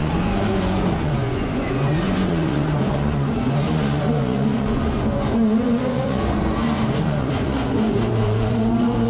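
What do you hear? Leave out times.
Schnitzer BMW 320 Turbo Group 5's turbocharged four-cylinder engine at racing speed, heard from inside the cockpit.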